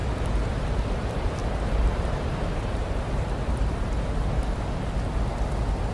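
Snowstorm wind blowing in a steady, deep rush of noise, with a few faint ticks on top.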